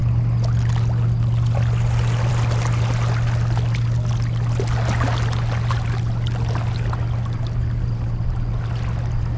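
Snake River water running and lapping at the bank, with scattered small splashes and clicks, over a steady low hum.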